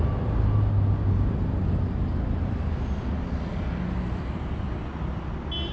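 Steady low rumble of city street traffic, with a vehicle engine hum swelling briefly about a second in.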